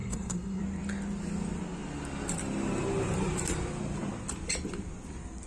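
Scattered light metallic clicks and taps as the gear shift shaft is handled and fitted into a Super Splendor motorcycle engine's crankcase, over a low background hum.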